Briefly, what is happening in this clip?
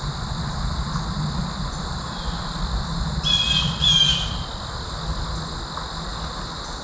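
A steady, high insect drone runs throughout.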